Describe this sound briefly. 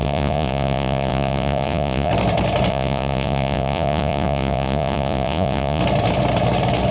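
C6 Chevrolet Corvette V8, fitted with an aftermarket cam and headers, idling through its quad-tip exhaust.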